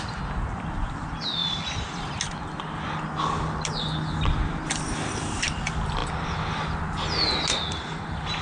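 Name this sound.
bird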